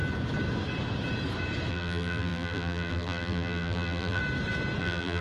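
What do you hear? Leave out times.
Freight train of coal cars rolling past close by: a steady loud rumble and clatter of wheels on rail.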